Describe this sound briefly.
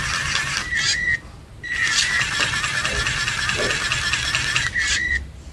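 Small electric motor driving a Lego pneumatic compressor, with a steady high whine and regular ticking from the pump strokes.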